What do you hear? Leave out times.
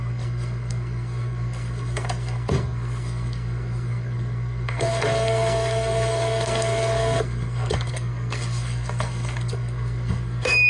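Thermal label printer working.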